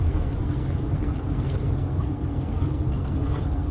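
Water lapping and splashing against the shore over a steady low rumble.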